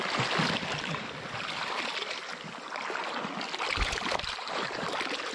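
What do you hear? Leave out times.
Sea water washing and gurgling among shoreline rocks, swelling and ebbing with the waves.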